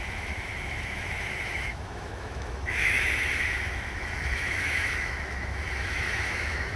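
Sleet and rain falling, a steady hiss that cuts out briefly about one and a half seconds in and comes back louder a second later, then swells and eases a few times.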